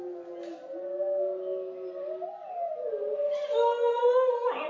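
Wolves howling in long, overlapping held notes played through a computer's speakers; about three and a half seconds in, a Pembroke Welsh Corgi puppy joins with her own louder, wavering howl.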